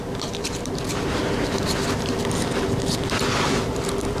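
Small hand tools at work on little screws and plastic printer parts: scattered light metal clicks and taps from a screwdriver and hex driver, with a brief rustle of handling about three seconds in, over a faint steady hum.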